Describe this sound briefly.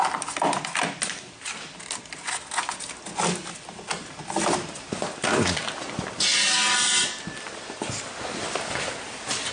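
Scattered knocks, clicks and clatter of tools and a metal straightedge being handled against a snowmobile's skis and track on a concrete floor.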